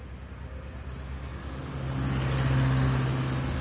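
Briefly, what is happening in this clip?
A motor vehicle passing close by.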